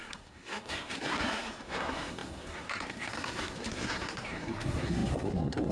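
Bicycle riding over snow and slush, with crunching and squeaking from the bike in the middle stretch. Wind buffets the microphone in the last two seconds.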